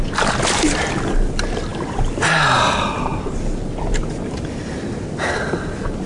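Water sloshing against a jet ski on open sea, with a few short handling noises and a sharp breath about two seconds in.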